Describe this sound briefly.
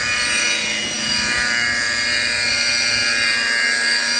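Nitro RC helicopter (Synergy N5C with an OS 55HZR glow engine) running at a steady, governed headspeed, its engine and rotor tones holding level.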